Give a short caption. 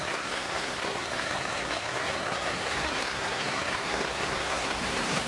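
Heavy rain falling steadily on grass, leaves and ground, a dense even hiss.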